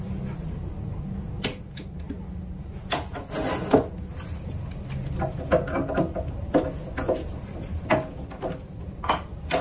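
Sharp metal-on-metal clinks and knocks from steel tools and parts being handled at a bench drill press and its steel vise, about a dozen irregular strikes, over a faint low hum.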